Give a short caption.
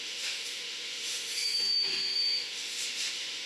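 PVC sump-pump discharge pipe being handled and fitted onto a submersible pump: scattered scraping, rubbing and knocks of plastic pipe on pump and floor over a steady hiss and faint hum.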